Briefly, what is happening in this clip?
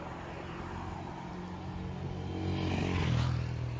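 Diesel engine of a parked Isuzu delivery truck running at idle, steady and low.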